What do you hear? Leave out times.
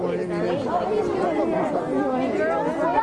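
Several people talking at once, their voices overlapping into steady chatter with no single clear speaker.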